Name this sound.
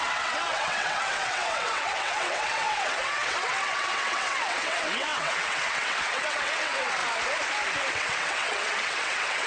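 audience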